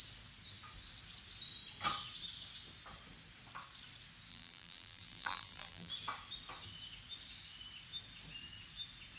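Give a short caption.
A nature soundtrack of wild birds chirping and calling over the faint steady murmur of a stream.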